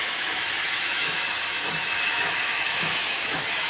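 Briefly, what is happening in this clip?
Steam locomotive working hard as it pulls away: a loud steady hiss of steam escaping at the cylinders, over a fast rhythm of exhaust beats.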